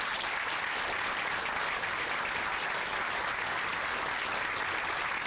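Audience applauding, a steady sustained round of clapping at the close of a talk.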